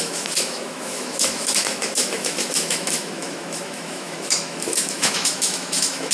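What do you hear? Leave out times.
A Shiba puppy's claws clicking and tapping irregularly on a wooden floor as it scrambles after a ball, in scattered clusters of sharp clicks over a steady low hum.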